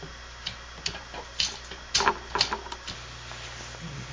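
Irregular sharp clicks and taps of washers and nuts being handled and fitted onto the motor mounting studs of a high-velocity fan's wire grill, thickest in the middle of the stretch.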